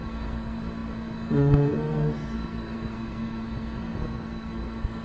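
Steady electrical mains hum with a fixed low tone, picked up by the recording microphone. About one and a half seconds in, a brief held hesitation sound from the voice comes with a single click.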